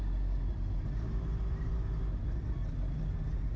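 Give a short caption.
Low, steady rumble of show cars and trucks idling and creeping past in a slow line.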